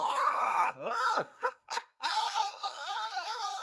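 A man's voice in a loud theatrical outburst: a harsh shout in the first second, a few short falling cries, then a long wavering laugh that ends abruptly.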